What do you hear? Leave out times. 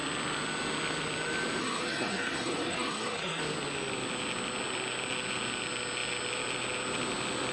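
Small RC foam plane in flight, recorded by its onboard camera: a steady rush of wind over the airframe with the hum of its motor and propeller, whose pitch steps up and down several times as the throttle changes. A thin high whistle runs steadily underneath.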